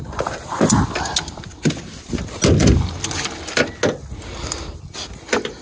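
Scattered knocks and clunks against an aluminum boat's hull and floor as fishing gear and a landed catfish are handled. The two loudest thumps come about half a second in and about two seconds in.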